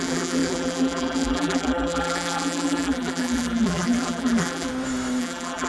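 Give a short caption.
BMW M3 E30 rally car's four-cylinder engine at full throttle, first heard from the roadside as the car approaches, its pitch climbing and dropping through gear changes and braking.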